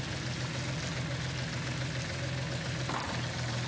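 Yanmar D36 diesel outboard motor running steadily in a test tank, a constant low hum under the noise of churning water.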